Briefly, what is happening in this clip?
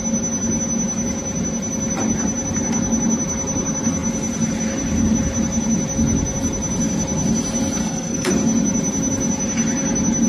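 Spiral duct forming machine running, a steady machine hum with a constant high tone above it, as the sheet-metal strip is rolled into spiral duct.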